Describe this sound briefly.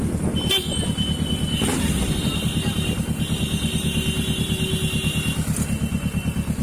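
Kawasaki Ninja 650R's parallel-twin engine running steadily at low speed in traffic, heard from on the bike.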